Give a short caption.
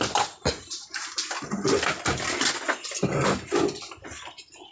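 Dishes being washed by hand.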